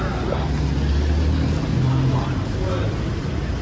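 Low rumble of a motor vehicle's engine, swelling in the first couple of seconds, with faint voices in the background.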